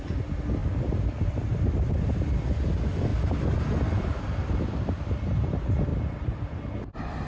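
Outdoor ambience: wind buffeting the microphone in uneven gusts over a low hum of city traffic. It cuts off abruptly about six and a half seconds in to a quieter, steadier hum.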